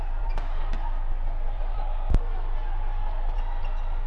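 Badminton rackets striking the shuttlecock during a fast doubles rally: a series of sharp, irregularly spaced cracks, the loudest about two and a half seconds in, over a steady hall hum.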